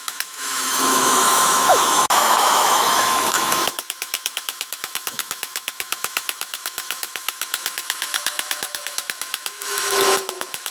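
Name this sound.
forging hammer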